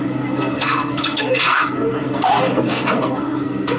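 Light clinks and clatter of tableware being handled, in several short knocks, over a steady low electrical hum.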